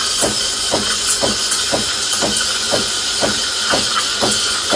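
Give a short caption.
Breville Barista Pro steam wand steaming milk in a stainless jug.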